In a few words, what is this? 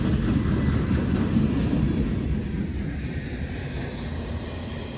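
freight train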